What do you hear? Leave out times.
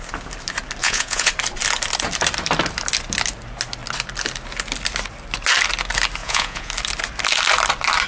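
Shiny foil trading-card pack wrappers crinkling as they are handled and one pack is torn open.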